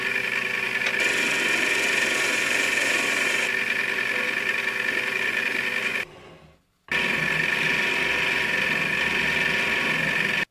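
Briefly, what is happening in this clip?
Mini lathe running steadily while turning a metal bar.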